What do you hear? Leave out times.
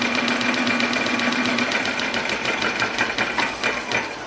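Old metal lathe running with a rapid, even mechanical clatter while a taper is cut in a steel sleeve by hand-feeding the compound slide.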